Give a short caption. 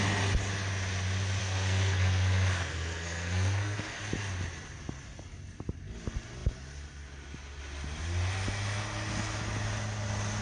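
Arctic Cat Kitty Cat youth snowmobile engine running as it is ridden in laps.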